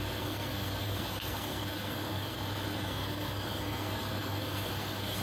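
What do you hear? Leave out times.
Chicken wings simmering in sauce in a steel wok over a steady fan-like hum and hiss.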